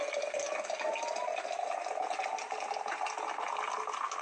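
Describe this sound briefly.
Liquid poured in a steady stream from a large kettle into a steel vacuum flask, the pitch of the filling rising slowly as the flask fills up.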